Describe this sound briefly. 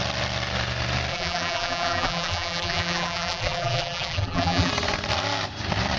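Monster truck engine running loud, revving up and easing off several times as the truck drives and jumps a crushed car.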